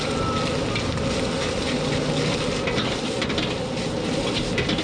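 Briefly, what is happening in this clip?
Egg fried rice sizzling in a hot black steel wok while a metal ladle stirs and scrapes it, with frequent quick clanks of the ladle against the wok.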